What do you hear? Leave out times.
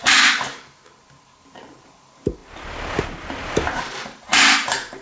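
A string of separate knocks, clicks and scrapes from a steel pick and an old rigging pocket knife being handled on a wooden workbench.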